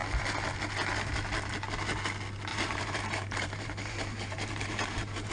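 M&M's candies shaken from a plastic bag and scattering onto a pizza base, many small clicks with some bag crinkling, over a steady low hum.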